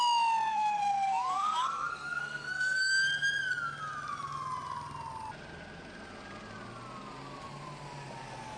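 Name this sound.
police siren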